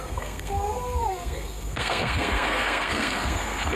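A dog gives one short whining call, rising and then falling, about a second in. About two seconds in comes a single sharp crack, followed by about two seconds of hissing, rushing noise that fades out.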